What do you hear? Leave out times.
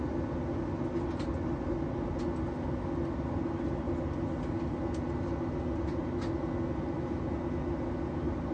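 Steady cabin noise of a Boeing 737-800 in flight: its CFM56 engines and the rush of air heard inside the cabin, an even roar with a steady hum through it and a few faint clicks.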